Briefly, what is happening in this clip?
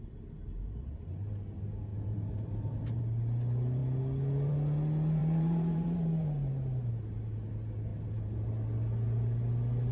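BMW Z3 engine and road rumble heard from inside the cabin while driving.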